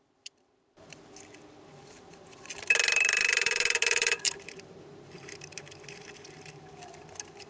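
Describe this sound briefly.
Metalworking on steel strip in the workshop: about a dozen loud bursts of metal noise.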